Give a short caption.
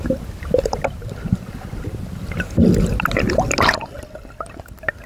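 Underwater sound heard from the camera.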